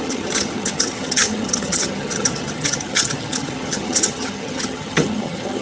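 Plastic MF3RS2 3x3 speed cube being turned fast: quick, irregular clicking of the layers snapping round. Near the end comes one louder knock as the solve ends and the cube is set down. An electric fan hums steadily underneath.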